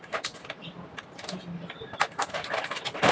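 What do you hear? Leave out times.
Plastic vacuum storage bag full of clothes crinkling and rustling as it is handled.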